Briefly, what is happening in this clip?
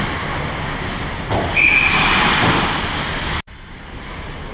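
Ice rink noise of skates and play around the goal.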